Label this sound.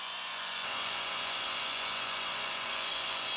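mitre saw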